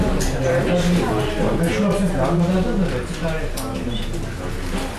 Norshen, Arménie - The train in Armenia, between Gyumri to Norshen
A trip made in train between Gyumri station to Erevan station. The train in Armenia is old and absolutely not reliable ; the marshrutni minibuses are faster and better. It was an interesting manner to travel to see how it works into an Armenian train. It's slow and uncomfortable. People are incoming, and after 8 minutes, the travel begins. Whole transport to Erevan need 3 hours. This recording stops in Norshen.